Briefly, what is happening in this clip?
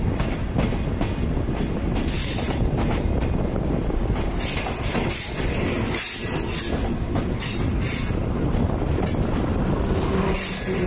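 Passenger train running at speed, heard from an open coach window: a loud, steady rumble and rattle of wheels on the track.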